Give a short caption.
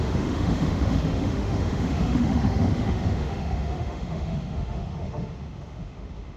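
Regional passenger train pushed by an electric locomotive at its rear passes on the line below.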